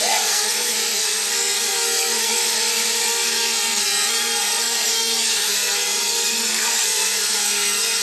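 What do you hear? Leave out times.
DJI Mavic Mini quadcopter hovering, its four small propellers giving a steady, high buzzing whine.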